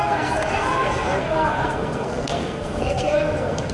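Voices echoing in a large sports hall, with one sharp click about two and a half seconds in.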